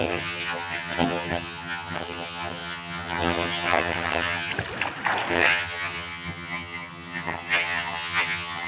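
Pool water splashing as a swimmer sweeps and throws it with his arms: a run of irregular splashes over a steady wash of moving water, with stronger surges about three and a half, five and a half and seven and a half seconds in.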